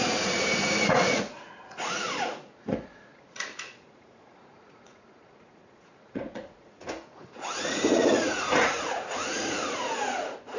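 Cordless drill driving self-drilling tek screws through the fuel pump's mounting holes into a steel gas tank. The motor runs in several spells, speeding up and slowing as the trigger is worked: a long run at the start ending in a knock, short bursts about two to three seconds in, a pause, then another long run from about seven to ten seconds in.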